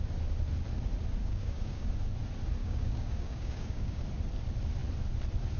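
Steady low rumble of a vehicle driving at highway speed, engine and road noise heard from inside the cab, with some wind noise on the microphone.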